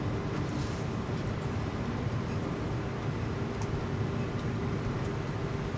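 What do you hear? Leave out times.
Steady airliner cabin noise inside an Airbus A330-300 taxiing after landing: an even hum and rush with a constant low drone and a higher steady tone, broken by occasional faint ticks from the cabin.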